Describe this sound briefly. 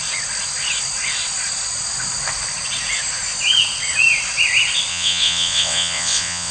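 A songbird singing three short bouts of quick, high, chirpy notes over a steady high-pitched drone of insects.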